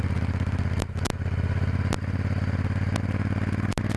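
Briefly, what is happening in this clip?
Honda Varadero XL1000's V-twin engine running under way.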